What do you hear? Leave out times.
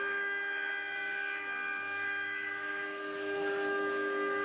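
Multi-spindle 4-axis CNC wood router running, its row of eight spindles giving a steady many-toned whine as the cutters carve wooden pieces turning on the rotary axis.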